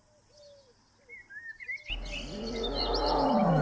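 Birds chirping faintly, then about two seconds in a tiger's roar starts and swells, its pitch falling as it grows louder toward the end.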